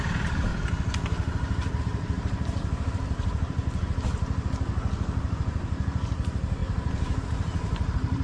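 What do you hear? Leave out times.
A small engine idling steadily with a fast, even pulsing beat.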